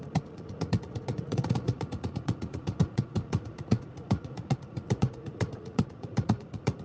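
Hands drumming a fast, steady rhythm on the back of a car's front seat: sharp slaps and thuds several times a second. A car engine hums underneath.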